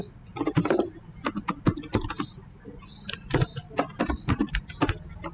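Typing on a computer keyboard: quick runs of key clicks with a short pause about halfway.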